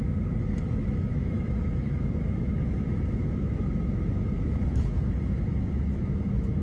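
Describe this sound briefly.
Cabin noise of a Boeing 737-800 on final approach, heard from a window seat beside its CFM56 engine: a loud, steady rumble of engine and airflow with a held whine from the engine.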